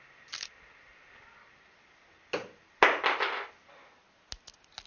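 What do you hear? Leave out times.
Irregular sharp clicks and cracks.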